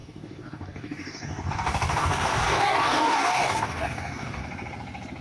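Engine of a wheeled corn sheller machine running as it drives along a road on a test run. It gets louder as the machine passes close, loudest about one and a half to three and a half seconds in, then fades as it moves away.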